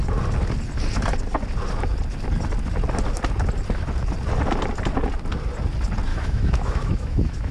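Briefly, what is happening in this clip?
Orbea Rallon R5 29er full-suspension mountain bike riding a rough dirt trail: tyres rumbling over the ground with continual irregular knocks and clatter from the bike.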